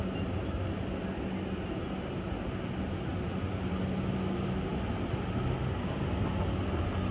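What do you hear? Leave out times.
Rubber-tyred Mexico City Metro train running between stations, a steady rolling rumble with a low hum, heard from inside the car.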